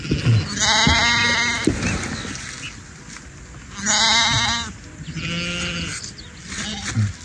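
Sheep bleating three times, each call about a second long with a quavering pitch, the last one fainter. A sharp click comes about one and a half seconds in.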